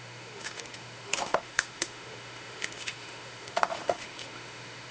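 Kitchen utensils and dishes clinking and knocking in irregular sharp clicks, some in quick clusters, over a steady low hum.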